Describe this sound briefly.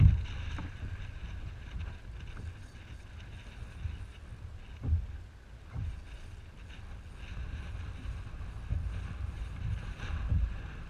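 Strong wind buffeting the microphone, with water slapping against the kayak's hull in several low thumps.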